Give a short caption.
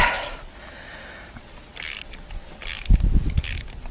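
Repeated ratchet-like clicking from a hand tool fixing a mounting bracket to a wall, in runs with short breaks, with a few short scraping rasps between them.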